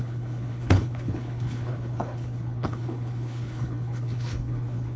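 Handling of a hardshell guitar case as its nylon cloth cover is pulled off: rustling fabric, a sharp knock about a second in and a lighter click near three seconds. A steady low hum runs underneath.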